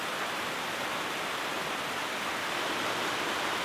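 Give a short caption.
Rushing water of a small mountain waterfall cascading over rocks: a steady, even rush.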